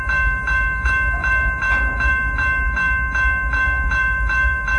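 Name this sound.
crossing bell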